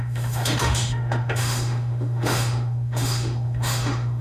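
Ratchet wrench being worked back and forth on a sway bar end link nut, clicking in a short burst on each stroke, a regular run about every two-thirds of a second starting about a second in.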